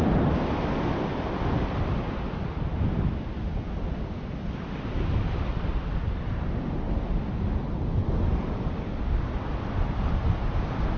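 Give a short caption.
Ocean surf breaking and washing up a sandy beach.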